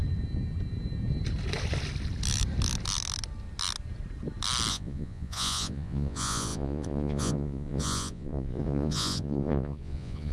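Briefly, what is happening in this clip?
Large spinning fishing reel working under a fighting fish, in many short, irregular bursts of ratcheting clicks and whirs, over a steady low rumble of wind on the microphone.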